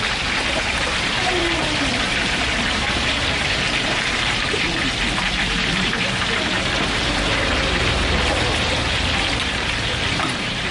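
Hot oil sizzling and crackling steadily as battered food deep-fries in a large wok.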